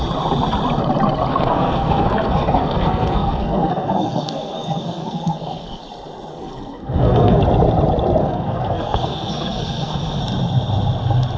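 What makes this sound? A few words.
scuba bubbles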